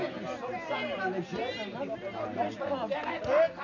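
Several voices of players and spectators at a football match calling and talking over one another, with a louder shout about three and a half seconds in.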